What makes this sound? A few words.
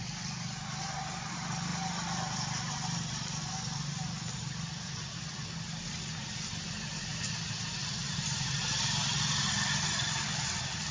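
vehicle engine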